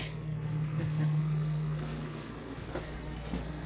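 Running noise inside an Odakyu 30000-series EXE Romancecar: a steady low hum over a rumble, the hum dropping away about two and a half seconds in, and a sharp click about three seconds in.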